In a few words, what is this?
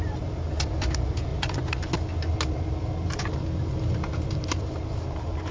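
helmet visor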